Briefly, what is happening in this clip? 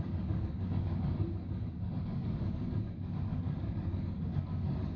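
Norfolk Southern coal train's steel hopper cars rolling past, a steady, loud rumble of wheels on the rails.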